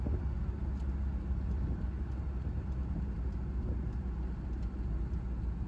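Steady low rumble of a moving car, engine and tyre noise on the road, heard from inside the car's cabin.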